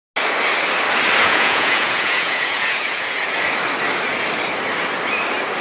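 Sea surf washing on the shore, a steady rushing noise that starts after a brief silence and eases slightly towards the end.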